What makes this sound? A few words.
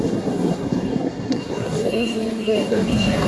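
reversing alarm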